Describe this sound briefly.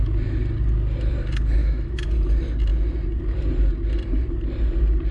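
A motor running steadily with a low rumble, overlaid with frequent rattling and scraping clicks.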